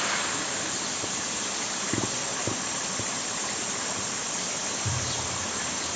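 A steady, high summer insect chorus with a few faint knocks. Near the end, a rush of splashing water begins as the polar bear goes into the pool.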